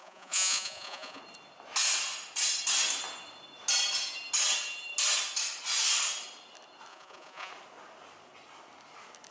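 Steel training longswords clashing in a sparring bout: about eight sharp, ringing blade strikes in quick exchanges, each ring dying away within a moment.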